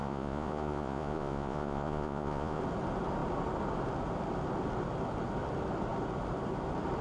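Steady drone of a semi-truck cruising at about 72 mph, heard inside the cab: engine and tyre road noise, with no sudden change.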